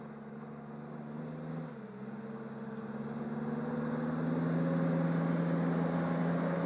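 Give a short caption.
Military backhoe loader's diesel engine working as it pushes snow, its pitch rising and falling with the throttle.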